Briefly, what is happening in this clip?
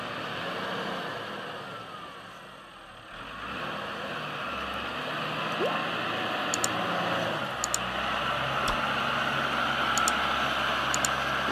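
Farm tractor's diesel engine running under heavy load as it drags a cultivator through soft, wet ground.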